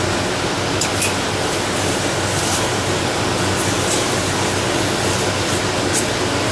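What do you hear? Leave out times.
Small hand pruning snips clipping plant stems and leaves: a few faint, sharp clicks.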